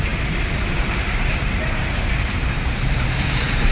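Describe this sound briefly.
Wind rumbling on an action camera's microphone outdoors.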